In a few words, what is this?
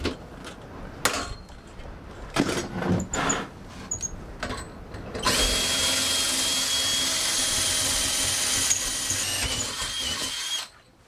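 welder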